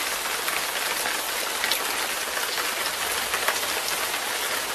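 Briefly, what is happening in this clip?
Rain falling steadily: a dense, even hiss with scattered sharp drop ticks.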